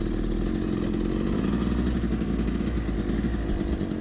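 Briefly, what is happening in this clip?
Dirt bike engine running close to the microphone.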